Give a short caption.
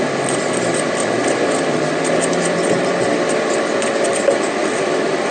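A small kitchen knife cutting raw vegetables into sticks by hand: a run of light, crisp clicks and scrapes as the blade goes through the flesh.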